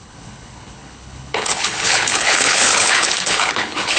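Whole coffee beans poured from a foil bag into the bean hopper of an automatic coffee machine: a dense rattle of beans hitting the hopper that starts about one and a half seconds in.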